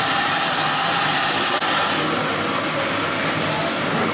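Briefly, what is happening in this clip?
Loud, steady hiss of steam from the Hunslet Austerity 0-6-0 saddle tank locomotive NCB No.19.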